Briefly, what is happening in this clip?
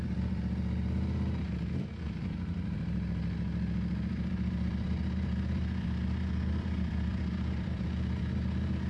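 Ducati Streetfighter V4S's V4 engine running at low revs while the motorcycle cruises, its pitch shifting gently.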